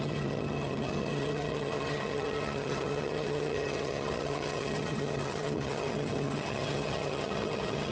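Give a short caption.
Airbus A320neo's CFM LEAP-1A turbofan engines running at taxi power as the airliner rolls past: a steady jet whine with a held tone over a broad rush of engine noise.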